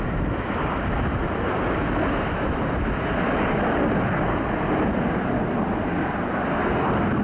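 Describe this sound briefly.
Boeing 757 jet airliner's twin engines at takeoff power as it rolls and climbs away, a loud, dense, steady jet noise.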